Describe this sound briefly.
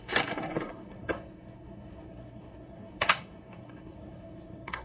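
Hand-lever arbor press and its steel dies clinking and clicking as a copper coin ring is pressed and handled under the ram. The sounds come as scattered sharp clicks and several short clattering clusters.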